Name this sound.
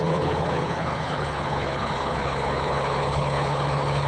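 tractor engine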